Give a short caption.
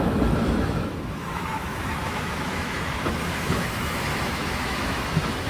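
Metre-gauge MOB BCFe 4/4 No. 11 electric railcar and its trailer coach passing close by.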